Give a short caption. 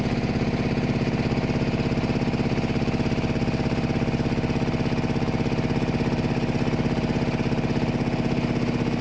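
A boat engine running steadily at an even speed, a constant rumble that does not change.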